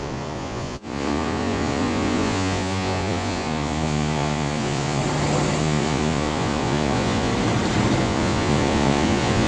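Car interior noise while driving: a steady rumble of engine and tyres on the road, with a low engine hum. The sound drops out for an instant about half a second in.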